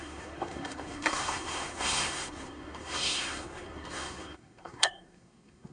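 Padded insulated window cover rubbing and scraping against the van's window frame as it is pressed into place, in a few separate strokes over a low steady hum. Both stop abruptly about four and a half seconds in, and a single sharp clink with a short ringing tone follows.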